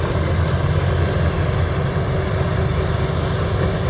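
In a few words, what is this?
boat engine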